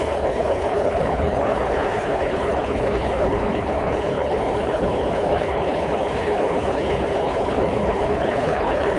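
SMRT C151 metro train running at speed, heard from inside the passenger car: a steady, loud rumble of wheels on track with a constant hum.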